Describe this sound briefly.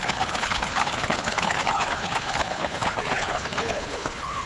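Steady rush of river water, with faint distant voices talking throughout.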